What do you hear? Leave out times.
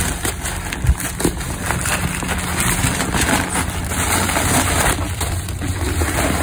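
Tissue paper and plastic packaging rustling and crinkling as it is unwrapped from a new handbag, with irregular crackles and a few soft knocks of handling.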